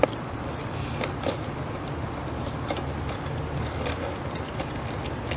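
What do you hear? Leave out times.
Steady low outdoor rumble with a few sharp clicks.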